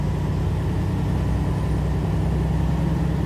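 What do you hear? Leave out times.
Heavy truck's engine and road noise heard from inside the cab while driving: a low, steady drone whose pitch shifts several times.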